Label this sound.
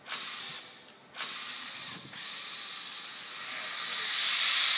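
drill motor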